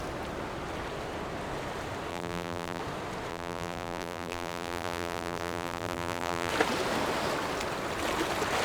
頭城鎮大坑里, Yilan County - Sound of the waves
Standing on the rocks, Sound of the waves, In the beach, Hot weather
Zoom H6 MS+ Rode NT4
Toucheng Township, Yilan County, Taiwan, 26 July 2014, 17:42